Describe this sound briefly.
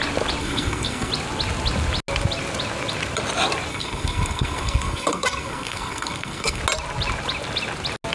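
A metal ladle clinking now and then against an aluminium chimney hotpot as food and broth are spooned in.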